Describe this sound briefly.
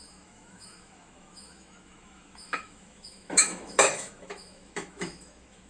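An aluminium pressure cooker being opened after its pressure has died down: metal clinks and knocks as the whistle weight is lifted off and the lid is worked free and taken off.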